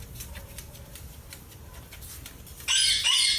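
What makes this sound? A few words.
parakeet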